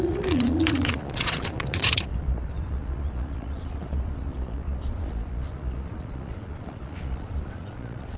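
Pearls clicking against each other and the shell as fingers pick through them in an opened pearl mussel, a quick run of clicks that stops about two seconds in. After that, faint outdoor background with two short bird chirps.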